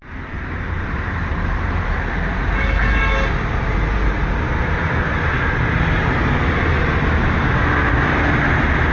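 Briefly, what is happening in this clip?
Steady road traffic noise.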